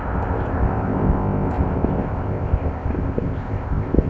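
Distant jet airliner's engine noise as it rolls out along the runway after landing, a steady roar mixed with wind buffeting the microphone.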